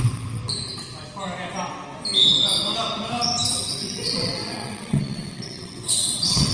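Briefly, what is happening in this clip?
Basketball bouncing on a hardwood gym floor, with scattered impacts and indistinct voices echoing in a large hall.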